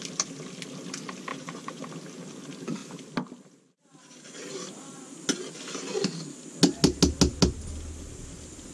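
Utensil knocks on a cooking pot: a quick run of about six sharp knocks some six and a half seconds in, over a steady noisy background with scattered clicks. The sound drops out briefly about three and a half seconds in.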